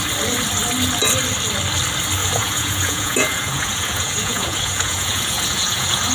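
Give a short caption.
Spice-coated potato peels deep-frying in oil in a kadai on a low flame, with a steady sizzle.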